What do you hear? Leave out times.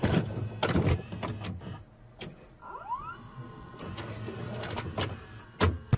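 Analog TV static and VHS tape glitch noise: a hiss broken by many crackles and pops.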